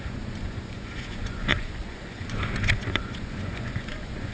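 Deep powder snow swishing steadily under a rider gliding downhill, with a few soft knocks.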